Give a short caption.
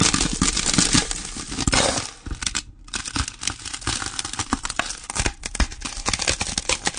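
Ice cracking: an irregular run of sharp cracks and crackling snaps, coming in clusters with a few short quieter pauses.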